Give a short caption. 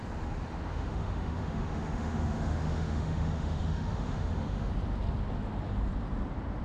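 Steady rushing noise of a bicycle ride on wet streets in the rain: wind buffeting the camera microphone and tyres on wet pavement.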